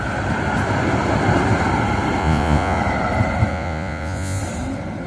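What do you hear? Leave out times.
Light-rail trams passing over a level crossing: an electric motor whine rising in pitch as a tram picks up speed.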